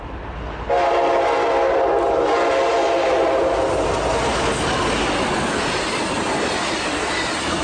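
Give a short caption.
Passenger train passing close by, its wheels rumbling and clacking over the rails.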